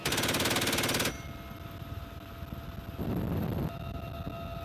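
GAU-21 (FN M3M) .50-caliber machine gun firing a rapid burst of about a second from a helicopter's open door, then a second burst starting near the end. Between the bursts, the steady noise of the helicopter in flight.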